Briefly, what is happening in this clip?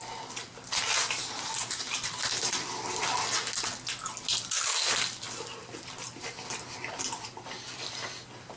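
Bites into a large, hard, fried taco shell crunching and crackling.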